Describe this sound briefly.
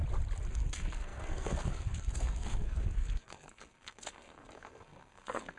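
Canoe paddle strokes splashing in river water under a heavy rumble of wind on the microphone.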